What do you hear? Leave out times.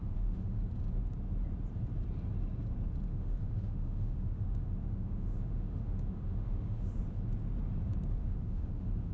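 Steady low road and engine noise of a car driving on a wet road, heard from inside the cabin.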